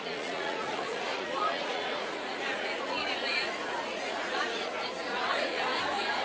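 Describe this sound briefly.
Many overlapping voices of a church congregation chatting at once as people greet each other, a continuous babble that fills the sanctuary.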